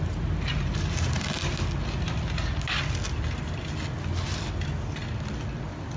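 Ficus leaves and bonsai wire rustling and crackling briefly as branches are handled and bent, a few short rustles about one, two, three and nearly four and a half seconds in, over a steady low rumble.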